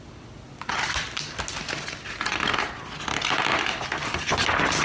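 Paper pages of a picture book rustling and scraping as the book is handled, starting about a second in, with a couple of sharp ticks among the rustling.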